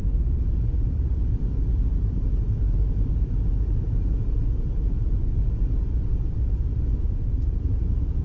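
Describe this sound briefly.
PESA Twist II 2010N tram running, a steady low rumble heard from inside the driver's cab.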